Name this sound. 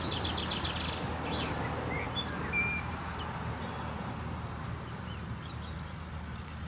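bird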